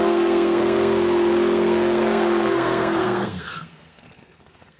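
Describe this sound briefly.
Drag-racing car engines at full throttle, in two separate takes.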